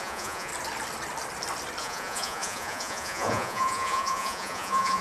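Water trickling and dripping into a small garden pond, a steady light splashing with many small drips. About three and a half seconds in, a thin high steady tone begins and sounds in short stretches.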